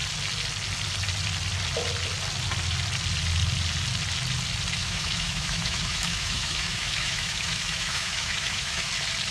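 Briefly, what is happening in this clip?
Lizardfish pieces sizzling steadily as they fry in hot oil in a wok, with a few faint clicks.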